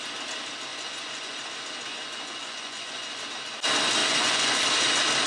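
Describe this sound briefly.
Boxford metal lathe running with the chuck spinning while a tool turns down a steel spindle.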